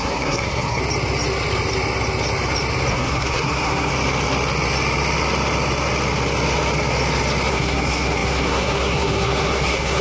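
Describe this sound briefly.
HMT 5911 tractor's four-cylinder diesel engine running steadily under load while pulling an 18-disc harrow through tilled soil.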